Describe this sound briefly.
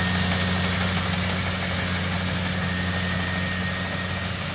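Kubota DC-70 Plus rice combine harvester running steadily as it cuts and threshes, a diesel engine hum with machinery noise.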